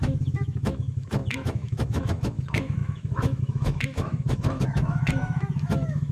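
Footsteps in rubber flip-flops slapping and clicking irregularly on dirt and wooden planks, over a steady low rumble on the microphone.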